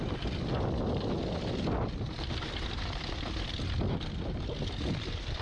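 Mountain bike descending a dirt and stone trail at speed: tyres rolling and crunching over the ground, with a constant rattle from the bike and wind buffeting the microphone. The bike's rattling noise was traced by the rider to a loose cassette.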